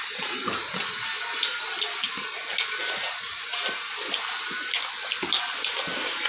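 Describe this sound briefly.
Eating sounds: chewing and mixing rice and curry with the fingers.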